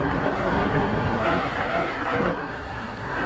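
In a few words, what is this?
model airplane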